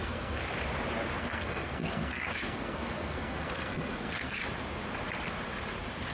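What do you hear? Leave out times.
Still-camera shutters clicking at irregular intervals, some in quick pairs, over a steady low background noise.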